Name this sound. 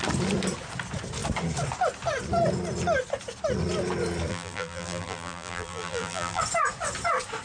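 dog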